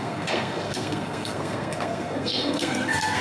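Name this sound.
rooster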